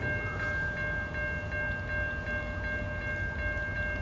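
Railroad crossing signal bell ringing in rapid, evenly spaced strokes, about three a second, as the crossing gates come down, with a low rumble underneath.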